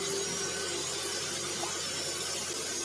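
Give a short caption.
Steady whirring and hiss of a homemade table saw's motor running, with a shop-vacuum hose connected for dust extraction. The noise stays even throughout, with no separate knocks or bangs.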